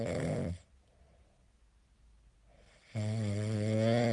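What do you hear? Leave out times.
Small brown poodle snoring in its sleep.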